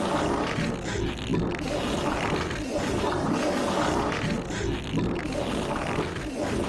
Sound effects > Human sounds and actions
burpfart biomachine 1 - premix 2
diarrhea, bubble-up, cut-the-cheese, burp, eruct, expel, hiccup, regurgitate, air-biscuit, break-wind, gurgle, flatulate, let-one-slip, death-metal, toot, cesspit, pass-gas, one, discharge, exhale, vomit, poot, fart, rip, belch, rift